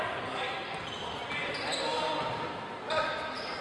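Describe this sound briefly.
Basketball being dribbled on a hardwood gym floor, with players and spectators calling out and echoing in a large gymnasium.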